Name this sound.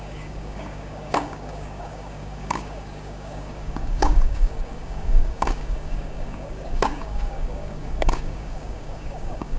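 tennis ball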